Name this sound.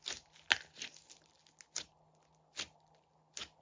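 slime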